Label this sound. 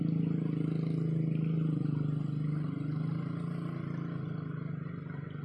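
vehicle engine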